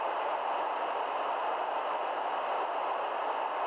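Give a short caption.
Steady static hiss from a Grundig G4000A shortwave receiver tuned to 27.820 MHz in the 11-metre CB band: open-channel noise with no station transmitting.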